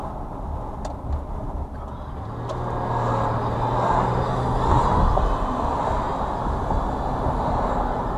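Road noise of a car being driven, heard from inside the cabin: a steady low rumble with tyre and wind hiss, growing louder about two and a half seconds in.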